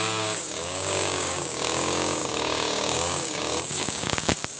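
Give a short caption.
Backpack brush cutter's small petrol engine running under load while cutting grass.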